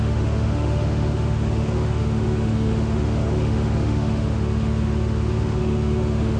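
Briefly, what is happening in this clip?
Maule M-6 single-engine light plane's piston engine and propeller in steady cruise, heard inside the cabin as a loud, even drone that holds unchanged throughout.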